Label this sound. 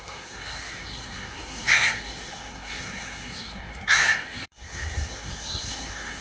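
bird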